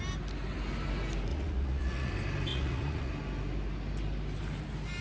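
Steady low rumble of a motor vehicle engine running nearby, growing stronger about halfway through.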